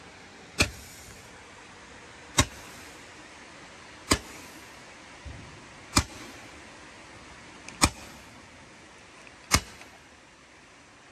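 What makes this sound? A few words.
fireworks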